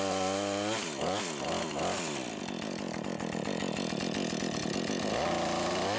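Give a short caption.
Husqvarna chainsaw running at full throttle, cutting through a birch log. The engine tone drops and climbs again several times as the throttle is eased between cuts.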